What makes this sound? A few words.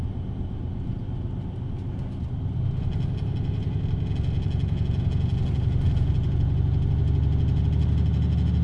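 bus engine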